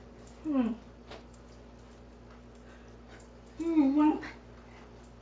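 Two short vocal sounds: a call falling in pitch about half a second in, and a longer wavering call around three and a half seconds in, which is the loudest part. Light clicks and taps sound between them.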